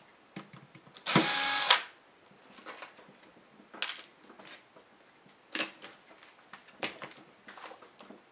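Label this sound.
cordless drill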